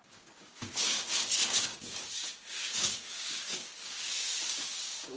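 Plasterboard sheet scraping and rubbing against the wall and floor as it is pushed into place, in a series of short scrapes and then a longer one near the end.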